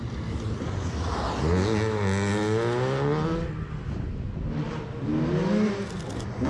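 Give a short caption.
A competition car's engine revving hard, its pitch climbing and falling back again and again as the driver works the throttle and gears around a cone course.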